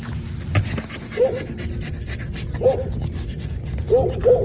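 Dog panting close to the microphone, with short high-pitched whines: one about one and a half seconds in, one near three seconds, and three in quick succession near the end.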